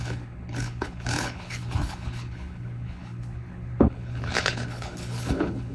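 Hands unboxing toys: packaging rustling and scraping in short strokes, with one sharp knock a little past halfway.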